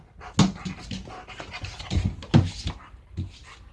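German shepherd panting and huffing at close range, with its muzzle pressed against a cat; two loud, sharp breaths stand out, about half a second and two and a half seconds in.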